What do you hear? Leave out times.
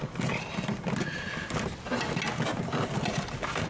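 Hands handling a hose clamp on a ribbed plastic vacuum hose against a plastic filter housing: a dense, irregular run of clicks, taps and scrapes.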